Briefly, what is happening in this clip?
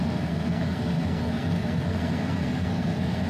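Wontons deep-frying in a skillet of hot oil: a steady sizzle and bubbling over a low, even rumble.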